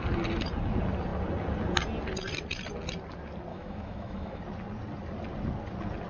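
Fat-bike tyres rolling on a wet tarmac path: a low rumble with a wet hiss. A short cluster of sharp clicks comes about one and a half to two and a half seconds in.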